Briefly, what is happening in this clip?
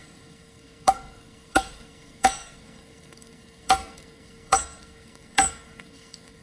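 A hand hammer striking hot steel rebar on a steel block set on an oak-stump anvil.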